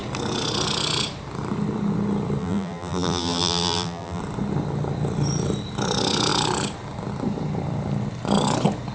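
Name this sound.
cat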